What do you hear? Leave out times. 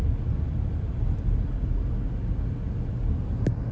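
Steady low rumble of a large outdoor fountain's water jets mixed with street noise.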